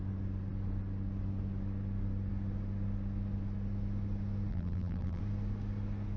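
Honda car cruising at steady highway speed, heard from inside the cabin: a loud, steady drone of engine and road noise.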